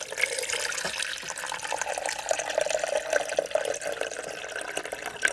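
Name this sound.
pouring water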